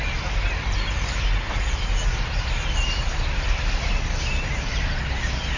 countless number of birds chirping in rushes around the pond right before sunset. (roland r-07)
wielkopolskie, Polska, 30 August 2019, 19:51